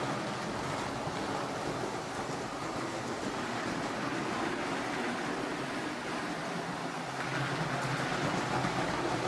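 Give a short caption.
Lionel postwar O-gauge toy train running on three-rail tinplate track.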